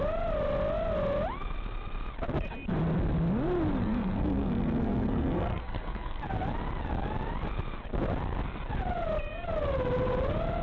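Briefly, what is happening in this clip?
Racing quadcopter's Emax RS2205 2600kv brushless motors, heard over the FPV video link's audio as a whine that wavers up and down in pitch with the throttle.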